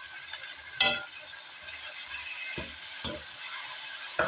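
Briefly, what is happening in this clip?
A steel spoon stirring and scraping in an aluminium karahi of frying onions and green chillies, with sharp clinks against the pan.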